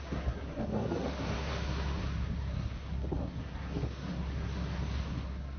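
Passenger launch's engine droning steadily, with wind and water rushing past the boat and wind buffeting the microphone.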